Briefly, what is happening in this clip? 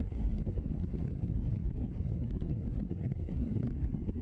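A motorcycle riding at a steady speed, heard as a loud, steady low rumble of wind buffeting the microphone of a camera mounted on the bike.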